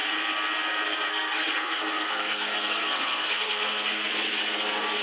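Small engine of a gardener's power tool running steadily at a constant speed, a continuous buzzing drone.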